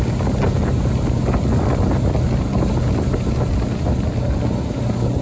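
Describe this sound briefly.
Rigid inflatable boat's outboard engine running steadily at speed, with wind buffeting the microphone and water rushing past the hull.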